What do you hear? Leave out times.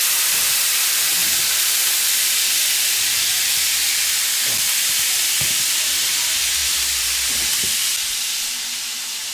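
Rendered goose fat and juices sizzling loudly in a hot roasting pan as the roast goose is drawn out of the oven, with a few low knocks as the pan is handled.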